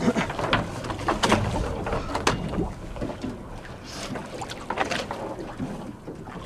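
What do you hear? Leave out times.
A large shark thrashing at the surface beside a fishing boat: water splashing and slapping against the hull, with irregular sharp knocks and splashes throughout.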